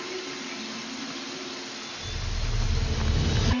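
Soundtrack of a TV drama episode playing: a steady hiss with a faint held drone, then about halfway through a deep rumble builds and cuts off suddenly just before the end.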